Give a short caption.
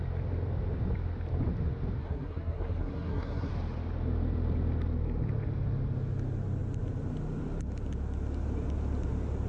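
Scooter engine running steadily while riding, with wind on the microphone.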